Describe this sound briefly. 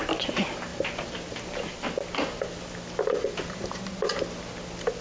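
Silicone spatula scraping a thick, freshly blended cheese mixture out of a plastic Vitamix blender jar into a plastic-wrap-lined loaf pan. Quiet, irregular scrapes, taps and wet squelches.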